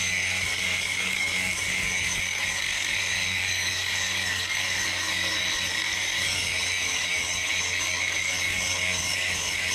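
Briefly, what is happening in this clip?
Cordless angle grinder with a flap disc grinding down tack welds on a car's steel firewall: a steady motor whine with a grinding hiss.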